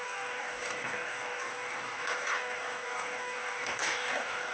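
A few light clicks and knocks from a circuit board and tools being handled on a workbench, the loudest about four seconds in, over a steady faint hum.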